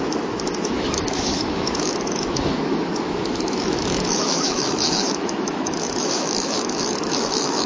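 Steady rush of a shallow river riffle close to the microphone. Over it is a fast, high rattle that comes and goes.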